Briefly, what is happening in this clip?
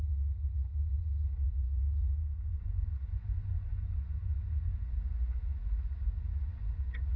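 Low, steady engine rumble of a four-wheel drive crawling up a rocky track, picked up by a camera mounted on its bonnet.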